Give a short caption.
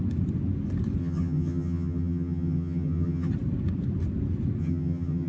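A steady low rumble.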